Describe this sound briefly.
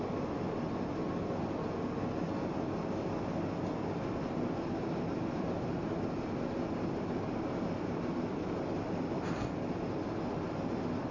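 Tea processing machinery running steadily.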